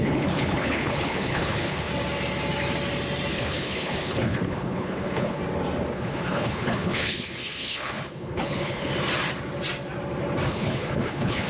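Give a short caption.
Roof-tile production machinery running.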